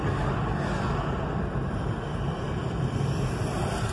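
Steady road and engine noise of a car driving at moderate speed, heard from inside the cabin.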